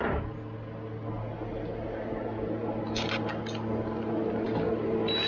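Tool handling on a plywood workbench: a sharp knock about a quarter second in, a few light clicks about three seconds in, and a brief whir near the end as a DeWalt cordless drill is readied with a new bit, over a steady low electrical hum.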